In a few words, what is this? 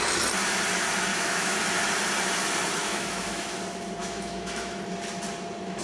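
pouring granules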